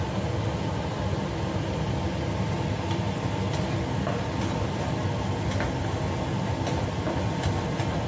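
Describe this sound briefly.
Wooden spatula stirring and tossing tomato-and-egg stir-fry in a nonstick wok, with scattered light knocks of spatula on pan, over a steady hiss and hum.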